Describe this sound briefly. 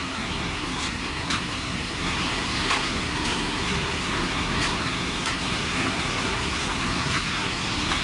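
HMC350 self-loading concrete mixer running: a steady engine and machine noise with scattered sharp clicks and knocks.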